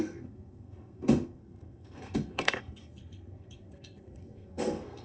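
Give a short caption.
A person coughing in several short, separate bursts, about seven in all, over a faint steady low hum.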